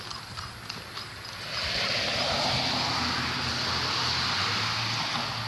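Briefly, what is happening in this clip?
A Haflinger horse walking on gravel.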